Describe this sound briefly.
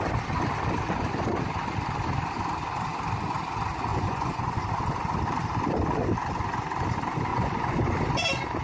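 Heavy diesel engines running steadily: a laden twelve-wheel lorry working round a hairpin bend, and a backhoe loader.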